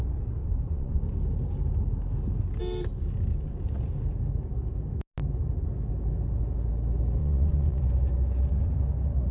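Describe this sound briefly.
Steady low rumble of road and engine noise inside a Tata car's cabin while driving, broken by two brief dropouts.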